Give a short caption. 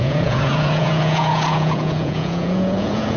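Ford Focus ST's turbocharged five-cylinder engine accelerating hard away.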